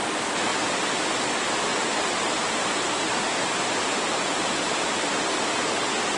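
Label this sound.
waterfall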